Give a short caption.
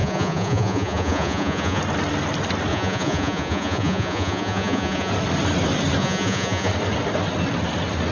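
Steady cabin noise of a car driving on a wet road: tyre hiss and a low engine hum, without a break.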